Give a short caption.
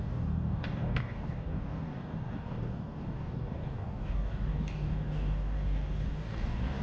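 Busy city-street traffic.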